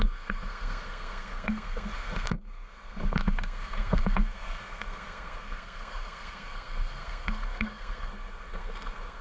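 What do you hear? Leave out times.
Whitewater kayak running a shallow rapid: rushing, rippling river water with irregular splashes and knocks from paddle strokes and water slapping the hull.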